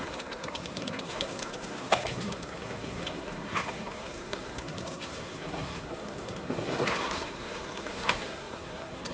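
Meat stock poured briefly into a pan of jollof rice, then a spatula stirring through the wet rice and tomato sauce. A few short, sharper sounds come through the stirring.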